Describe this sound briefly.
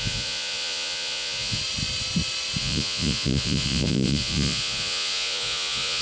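Toy quadcopter's small electric motors and propellers whining steadily.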